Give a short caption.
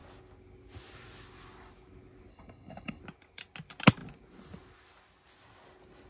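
Plastic Lego pieces clicking as they are handled and pressed together.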